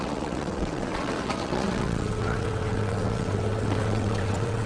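Jet boat engine running; about two seconds in its note rises to a steady, even hum, over the rush of river water.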